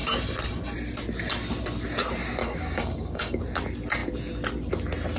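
A person eating beef stew: faint small clicks and ticks of mouth and utensil, a couple a second at irregular spacing, over a low steady room hum.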